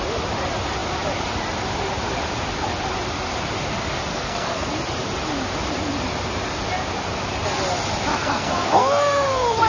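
Steady rush of water falling from the top of a pool wall into shallow water, with voices chattering faintly over it; near the end a voice calls out louder.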